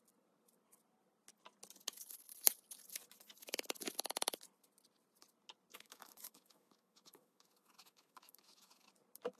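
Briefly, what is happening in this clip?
Paper being worked by hand.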